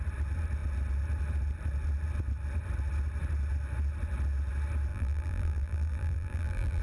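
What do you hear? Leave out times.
Steady, loud low rumble of wind and road vibration picked up by a handlebar-mounted GoPro HD2 on a road bike in motion.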